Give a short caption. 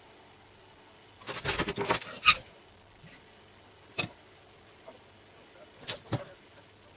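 Scattered clicks and knocks of handling on a workbench.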